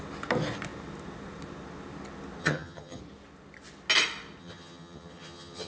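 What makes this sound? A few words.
spoon and pot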